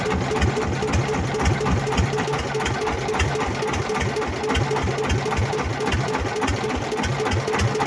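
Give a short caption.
Small fishing boat's engine idling with a steady, even low pulse.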